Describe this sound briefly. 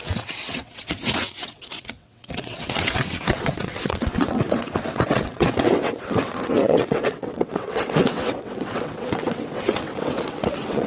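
Plastic and cardboard toy packaging crinkling and crackling as it is handled and pulled open.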